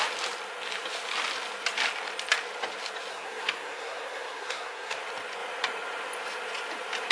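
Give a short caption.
A heavy recliner being tipped and shifted by hand.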